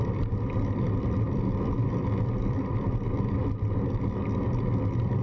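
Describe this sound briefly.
Steady wind and road rumble from a bicycle rolling along a paved path, heard through a handlebar-mounted GoPro, with a low, constant drone and two brief clicks.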